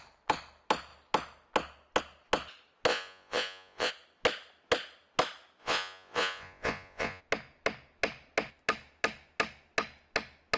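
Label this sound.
wood striking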